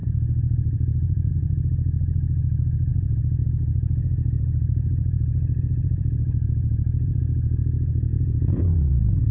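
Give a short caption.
Yamaha MT-07's 689 cc parallel-twin engine running at low road speed, recorded raw with no wind noise.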